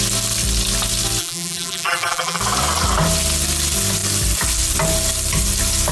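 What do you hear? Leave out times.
Chopped red onion sizzling in hot oil in a stainless steel pan, sautéing as it is stirred. A wooden spatula scrapes and knocks against the pan a few times, over a steady low hum.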